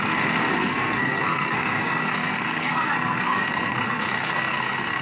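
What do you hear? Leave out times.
Steady chatter of a crowd in a large hall, mixed with the running of radio-controlled model trucks and construction machines, with a faint steady high tone throughout.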